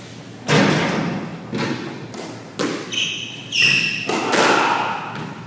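Squash ball being hit with a racket and smacking off the court walls: sharp smacks about once a second, each followed by an echo. Short high squeaks in the middle are typical of court shoes on the wooden floor.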